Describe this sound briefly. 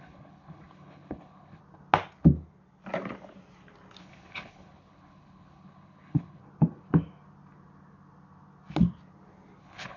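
A hand sloshing and scrubbing foamy liquid around the inside of a plastic fermenting bucket.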